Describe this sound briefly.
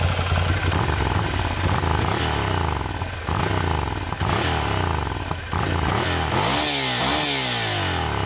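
Ducati Scrambler 800's air-cooled L-twin through Termignoni twin silencers.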